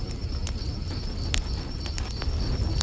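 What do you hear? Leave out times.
Wood campfire crackling.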